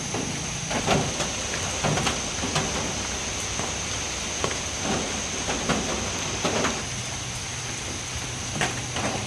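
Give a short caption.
Freshly steamed sticky rice being turned and scraped with a wooden paddle in a woven bamboo tray to let the steam off.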